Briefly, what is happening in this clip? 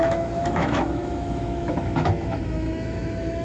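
JCB 3DX backhoe loader's diesel engine running under load with a steady whine that wavers slightly in pitch, as it digs and loads earth. Several sharp clanks and knocks from the bucket and the soil come through it.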